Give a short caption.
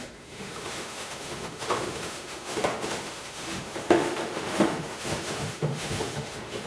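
Cardboard box and plastic packaging rustling and scraping while food processor parts are lifted out, with light clatter and knocks of hard plastic parts.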